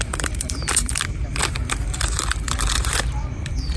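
The plastic wrapper of a packaged ice cream cone being torn open and crinkled by hand: a quick run of tearing and crackling noises that stops about three seconds in.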